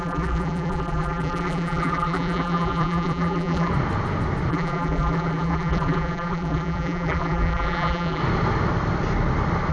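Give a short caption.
Motorcycle engine running steadily at cruising speed, under a steady rush of riding noise.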